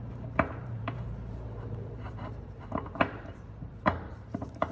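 Sharp, irregularly spaced clicks and taps of a steel pick tool against the steel piston head of a hydraulic cylinder as a rubber seal is prised out of its groove, over a steady low hum.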